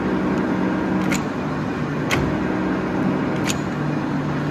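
Daewoo-Ikegai tool room lathe running with a steady mechanical hum. Three sharp clicks come as the levers on the carriage apron are worked.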